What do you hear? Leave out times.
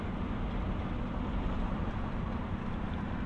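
Steady drone of a V8 Toyota 4Runner at highway speed, heard from inside the cab: engine hum under tyre noise from its 35-inch Yokohama Geolander X-AT tyres on the asphalt.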